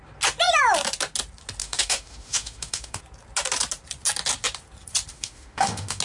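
Duct tape being pulled off the roll and pressed onto skin, in quick irregular crackling rips. It opens with a brief loud vocal sound and a cry falling in pitch within the first second.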